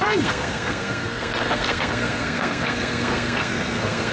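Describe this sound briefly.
Yamaha 150cc motorcycle engine running steadily at road speed, heard from the bike with wind noise on the microphone.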